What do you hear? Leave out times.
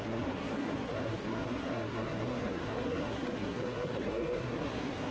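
New York City subway train, an R143, running along the track: a steady rumble of wheels and motors, with a faint whine that slides slowly up and down in pitch.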